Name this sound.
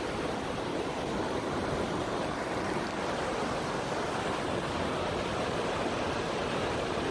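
rushing water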